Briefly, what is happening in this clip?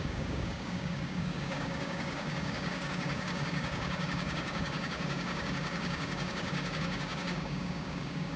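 Compact track loader engine running under load while it drives a sickle bar mower.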